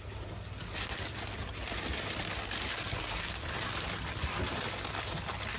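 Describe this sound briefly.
Aluminium foil and greaseproof paper being crumpled and scrunched by hand into a tight parcel: an irregular crinkling that runs on.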